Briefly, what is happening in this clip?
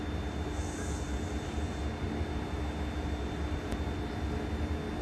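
Kintetsu 21000 series Urban Liner plus electric train standing at the platform with its onboard equipment running: a steady low hum with several steady whining tones.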